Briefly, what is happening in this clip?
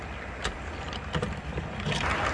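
HO scale model freight cars rolling along the track, a steady rolling rumble of small wheels on rail.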